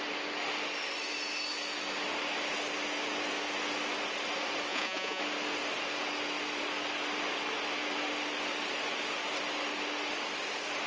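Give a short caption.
Beam saw running: a steady, loud machine noise with a constant low hum.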